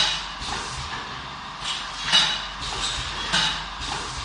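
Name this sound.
packaging machine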